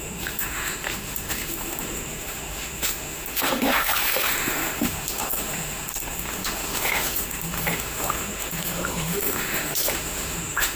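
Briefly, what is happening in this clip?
Water splashing and dripping from wet potted and hanging plants in scattered, irregular bursts.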